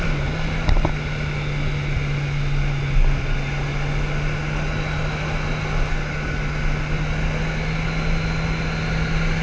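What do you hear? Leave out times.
Motorcycle engine running at a steady cruise under rushing wind noise.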